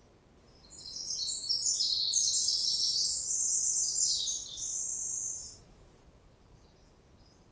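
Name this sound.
songbird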